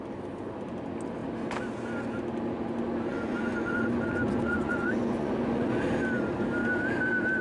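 A person whistling one long, wavering high note, broken once about midway, over the steady drone of a car cabin on the move. A single click comes just before the whistling starts.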